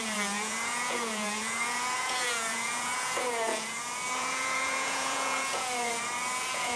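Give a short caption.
Homemade vibrating hand sander, a 775 DC motor in a PVC pipe housing, running while sanding a wooden board.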